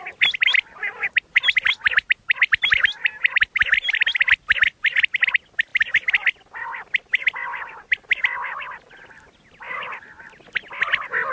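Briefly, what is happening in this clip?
Quail calling: a dense, rapid chatter of short sharp notes, almost without pause.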